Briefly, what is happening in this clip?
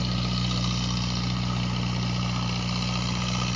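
A motor running steadily at idle: a constant low hum that does not change.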